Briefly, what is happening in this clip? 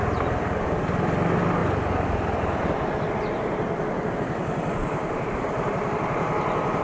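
Motor scooter being ridden, with a steady, low mix of engine and road noise.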